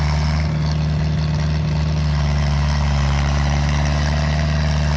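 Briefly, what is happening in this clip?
New Holland TD80 tractor's diesel engine running steadily under load as it drives a rotary tiller through wet paddy-field mud.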